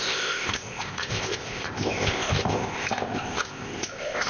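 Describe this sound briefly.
Automated diaphragm forming press running.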